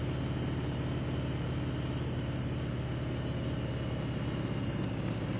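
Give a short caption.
Cruiser motorcycle engine running steadily at road speed, heard from the rider's seat.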